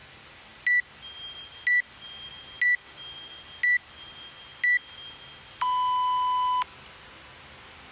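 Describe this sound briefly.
Workout countdown timer.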